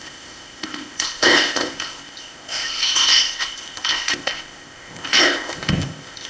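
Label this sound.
dishes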